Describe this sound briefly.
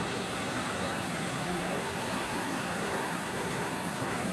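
Diesel engines of Kubota tractors running steadily under load while pulling rotary cultivators through deep paddy mud.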